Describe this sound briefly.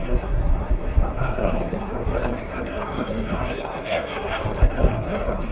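Indistinct shouts and calls of footballers and coaches on an open pitch, several voices overlapping with no clear words.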